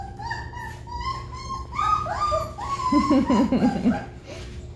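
Three-week-old Great Bernese puppies whining and squeaking in a string of short, high, sliding cries. A lower, rapidly wavering cry comes about three seconds in.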